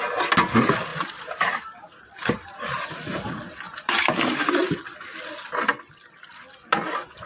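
Metal ladle stirring and turning a potful of masala-marinated meat in a large metal pot: irregular wet squelching and scraping, with a few sharp knocks of metal on metal.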